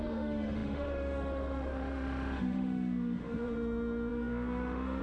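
Yamaha YZF-R3's 321 cc parallel-twin engine running at a steady pitch under way, dropping in pitch about two and a half seconds in, then slowly rising as the revs climb.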